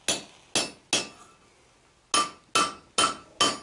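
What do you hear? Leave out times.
Hand hammer striking a hot punch driven into a red-hot flat steel bar on the anvil, hot-punching a quarter-inch bolt hole.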